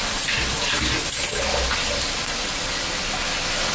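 Raw mutton pieces tipped into a hot pan of frying onion and tomato masala: a steady wet sizzling hiss, with a few knocks of pieces landing in the first second and a half.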